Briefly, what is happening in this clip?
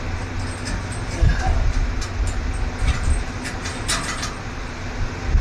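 Hands handling a garage door extension spring, its pulley and safety cable: scattered light metallic clinks and rattles, with a few soft low thumps.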